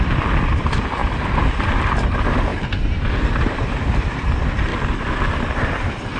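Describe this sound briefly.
Wind rushing over the microphone and mountain bike tyres running fast over a dirt trail, with frequent clicks and rattles as the bike bounces over rough ground.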